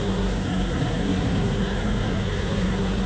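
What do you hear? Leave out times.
Polaris Ranger XP 1000 side-by-side's twin-cylinder engine running under load at a steady pitch as the UTV gathers speed, heard from inside the cab with wind and tyre noise. It is pulling through a newly fitted CVT drive belt.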